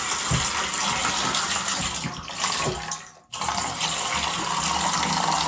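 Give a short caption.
Water running from a tap in a steady splashing stream.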